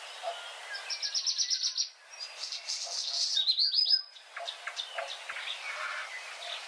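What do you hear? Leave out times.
Birds chirping and calling.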